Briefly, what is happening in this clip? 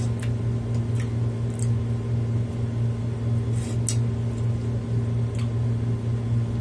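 Spoons clinking now and then against bowls and plates while soup is eaten, a few scattered clicks over a steady low hum.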